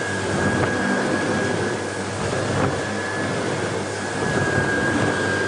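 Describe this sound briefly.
Miele Revolution 500 S556 cylinder vacuum cleaner running, its floor head pushed back and forth over carpet, with a steady high motor whine.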